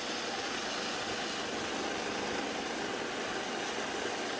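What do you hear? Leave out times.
Mattress overlock sewing machine stitching the edge of a quilted mattress.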